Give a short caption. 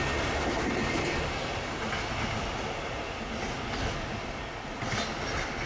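Container wagons of an intermodal freight train rolling past close by, a heavy rumble of wheels on rails.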